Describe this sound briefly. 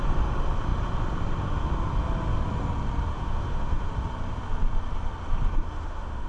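Motorcycle engine running under way, with wind noise on the microphone.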